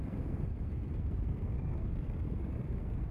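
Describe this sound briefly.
Fiat 500X driving fast over snow-covered ice, a steady low rumble of engine, tyres and wind.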